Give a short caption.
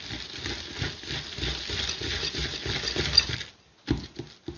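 Wire whisk stirring flour into a thick buttery batter in a ceramic bowl: rapid, continuous scraping and rubbing.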